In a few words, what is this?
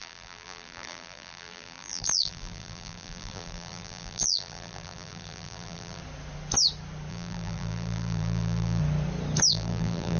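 white-eye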